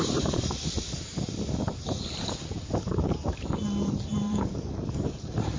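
Wind buffeting the microphone in a dense, gusty rumble over small waves lapping at the shoreline. About three and a half seconds in, two short pitched beeps sound close together.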